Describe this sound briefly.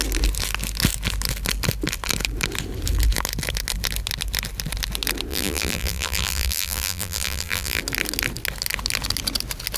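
Shards of broken glass handled close to the microphones.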